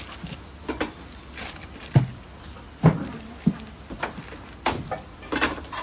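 A series of irregular knocks and thumps, about a dozen over several seconds, the loudest about two and three seconds in.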